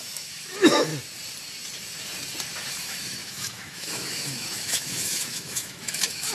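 Open wood fire hissing and crackling under a cooking pot. Three loud calls cut through it, each sliding steeply down in pitch: one just after the start, one about half a second in, and one near the end.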